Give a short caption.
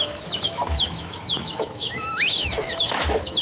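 A bird, likely a chick, chirping over and over.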